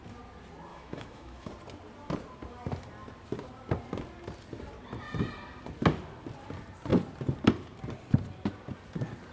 Provintia 赤崁樓 - Stepping on the wooden stairs
Visitors stepping on the wooden stairs and video playing. 遊客踩踏木製樓梯與介紹影片播放